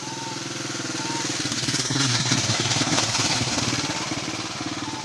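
A small engine running nearby, with a fast, even pulse, growing louder to a peak about halfway through and then easing off a little. A faint short high chirp repeats about once a second.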